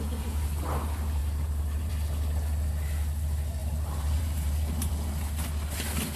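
Fishing boat's engine running steadily, a low drone heard from inside the fish hold. A rushing hiss builds in the last two seconds or so.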